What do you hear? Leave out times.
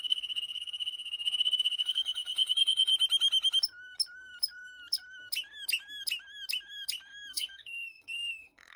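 Waterslager canary singing: a string of short repeated whistled notes and a brief buzzy phrase.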